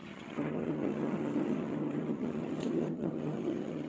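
Heavy rainstorm in strong wind, with a loud rumble of thunder that breaks in about half a second in and rolls on.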